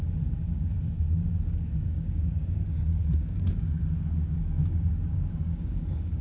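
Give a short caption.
Car being driven, heard from inside the cabin.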